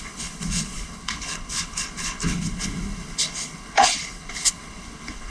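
Paintbrush swishing in quick, even strokes across a wooden door frame, about three or four strokes a second, faint. About four seconds in, a single sharp knock as the brush is dipped and tapped against the metal paint tin.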